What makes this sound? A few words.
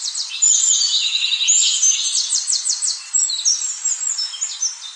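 bird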